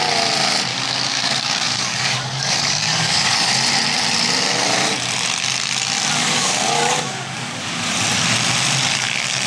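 Demolition derby cars' engines running loudly in the arena, revving up and down several times over a dense, steady mechanical din.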